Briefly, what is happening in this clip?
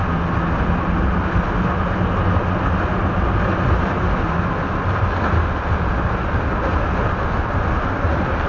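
Steady road and tyre noise with a low engine hum inside a moving car, picked up by a dashcam in the cabin. The level stays even throughout, with no sudden sounds.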